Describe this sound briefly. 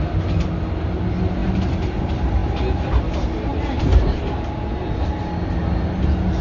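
Cabin ride noise of a Mercedes-Benz eCitaro G articulated electric bus: a steady low rumble of tyres and road under a constant hum.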